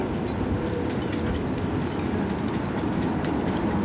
another recording of the complex jiggling and clanging of the boats rigging in the marina.
Lisbon, Portugal, 27 September 2013